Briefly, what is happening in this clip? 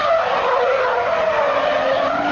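Car tyres squealing continuously as a car drifts sideways, the screech wavering up and down in pitch.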